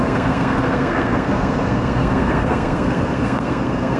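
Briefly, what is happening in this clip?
A steady, loud rushing noise like a running fan or blower, unchanging throughout.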